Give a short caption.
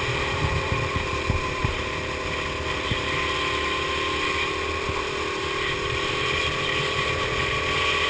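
Go-kart engine running at speed through a lap, its note rising and falling gently as the throttle changes, with heavy wind rumble on the onboard microphone.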